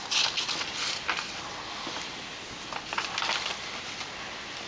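Pages of a picture book being handled and turned, a few short papery rustles and flicks: a cluster about half a second in, another just over a second in, and another around three seconds in.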